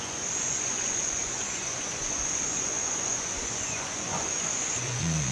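Steady high-pitched insect chorus running throughout. A short low call comes in near the end.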